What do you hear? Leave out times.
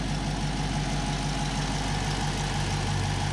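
A 2021 Dodge Charger's 5.7-litre Hemi V8, fitted with an aFe Silver Bullet throttle body spacer and an open cone air filter, idling steadily with the hood open.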